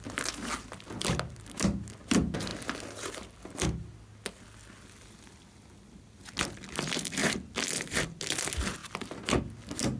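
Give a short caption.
Thick glossy slime being kneaded, squeezed, poked and stretched by hand: sticky squelching broken by many irregular sharp pops and crackling clicks.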